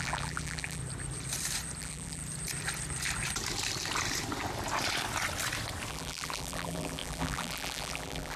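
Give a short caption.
Wet mud and shallow water sloshing and splashing as hands dig through a flooded, harvested rice paddy.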